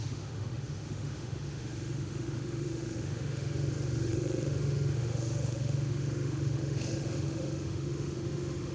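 An engine running steadily off-screen, a low even hum that grows a little louder in the middle.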